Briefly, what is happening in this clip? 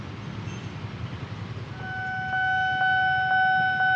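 Level-crossing warning alarm sounding a steady pulsing tone over the rumble of an electric commuter train passing on the tracks.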